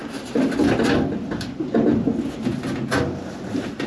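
Copper tubing and brass fittings knocking and rubbing together as a freshly made copper connector piece is test-fitted to a liquid line solenoid valve, with a few sharp clicks, the loudest about a second in.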